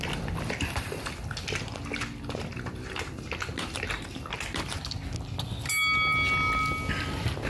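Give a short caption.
A Biewer Terrier and a Shih Tzu lapping chicken broth from ceramic saucers, a steady run of small wet licking clicks.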